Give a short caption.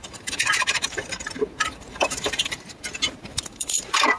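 Ratchet wrench clicking in several short, quick runs as the muffler's mounting nuts are run down.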